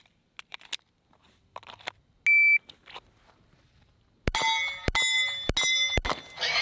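A shot timer's start beep, then about two seconds later a string of pistol shots roughly half a second apart, the hits ringing off steel targets. Near the end a longer, noisy ringing clatter lasts about a second and a half.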